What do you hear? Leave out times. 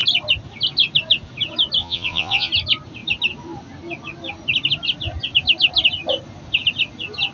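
Young Qandhari white aseel chicks peeping without letup: rapid runs of short, high cheeps broken by brief pauses.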